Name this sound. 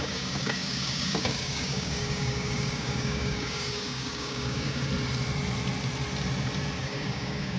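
frying food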